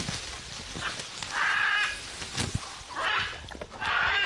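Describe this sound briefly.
Blue-and-gold macaw calling in a run of short squawks. It starts with a few soft chirps.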